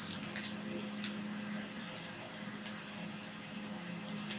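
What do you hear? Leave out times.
Small scissors snipping and trimming a piece of snakehead (murrel) fish, scattered short sharp snips and wet handling of the flesh, over a steady high-pitched whine and a low hum.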